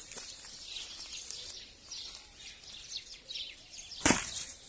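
Birds chirping, then near the end two sharp impacts about a second apart as a homemade hammer of bundled rebar, swung on a chain, smashes into a watermelon.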